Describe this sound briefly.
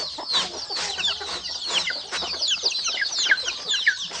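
A brood of chicks peeping nonstop, many short, high, falling peeps overlapping.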